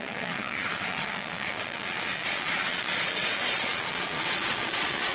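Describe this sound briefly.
Jet noise from a British Airways Boeing 747-400's four Rolls-Royce RB211 turbofans as the airliner passes low overhead on final approach, gear down.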